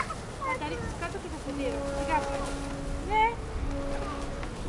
Heraklion, Downtown, Ekteleseos Martiron square - piegons/tourists
a few tourists and locals were siting on a low wall, waiting for their kids to get tired chasing a numerous flock of pigeons. the birds moving around, flapping their wings, city ambience